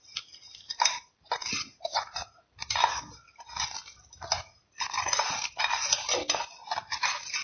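Spatula stirring thick lemon pickle in a pan, with irregular scrapes and clicks against the pan that come thickest for a couple of seconds past the middle.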